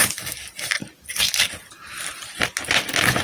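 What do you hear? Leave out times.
Kitchen knife slicing along a sea bass to cut off a fillet, giving a run of small crunching, scraping clicks broken by a few short pauses.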